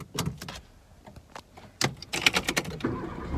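A run of small clicks, knocks and rattles from handling things inside a car, densest in the middle. Near the end a car engine starts and settles into a steady low running hum.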